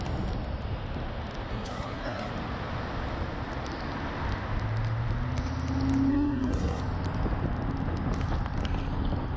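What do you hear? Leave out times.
Wind buffeting the microphone and road and tyre noise from travelling along a wet road.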